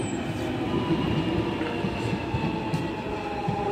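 London Underground 1996 Stock Jubilee line train pulling away and receding, a steady motor whine sinking slowly in pitch over the rumble of wheels on the track.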